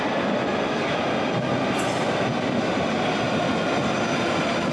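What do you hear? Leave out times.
Moscow Metro train slowing into a station, its traction motors whining in several tones that glide steadily down in pitch.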